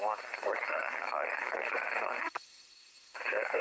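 Speech heard through an aviation headset intercom and radio, thin and narrow-sounding, in two stretches with a short pause about two and a half seconds in. The engine is not heard under it.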